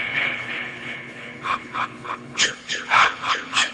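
Bacon sizzling in a frying pan, a steady hiss that fades over the first second or so. Then a person's breathy laughter sets in, quick short bursts at about six a second.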